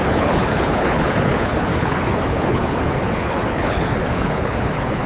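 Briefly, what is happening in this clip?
Whitewater river rushing over rocks, a steady noise of water that slowly grows fainter.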